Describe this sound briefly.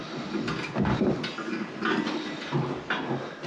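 A spanner clinking and clicking on the valve nut of a chrome towel radiator as it is tightened, with several sharp metallic knocks at uneven intervals.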